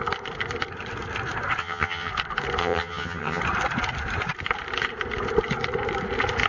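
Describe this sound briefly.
Underwater noise picked up by a snorkeler's camera.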